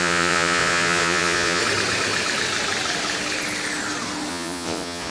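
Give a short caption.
Fabio Perini toilet-roll converting line running with a loud mechanical whir and hiss.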